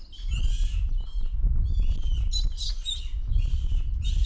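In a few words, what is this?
animal calls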